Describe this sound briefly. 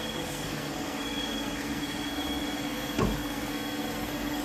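Star SV-12 CNC Swiss-type lathe running with a steady mechanical hum and a high steady whine.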